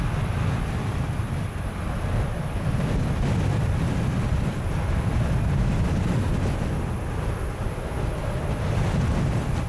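Low, steady rumble of jet airliner engines at an airport, mixed with wind buffeting the microphone. The level swells and eases without any sudden events.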